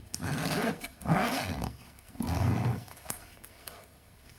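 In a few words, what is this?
dog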